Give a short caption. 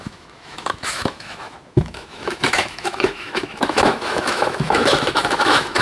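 Cardboard box and cardboard inserts being handled and folded shut.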